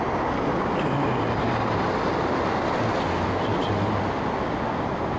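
Ocean surf washing up the beach: a steady rush of breaking waves and foam, swelling a little a second or two in.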